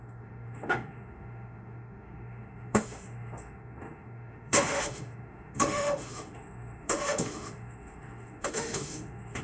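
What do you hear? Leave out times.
A wire spider strainer clattering and scraping against a metal pot and bowl as blanched bean sprouts are scooped out of the water, in a series of irregular knocks.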